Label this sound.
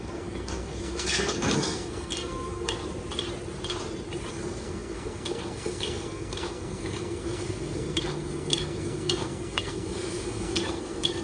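wok stir-frying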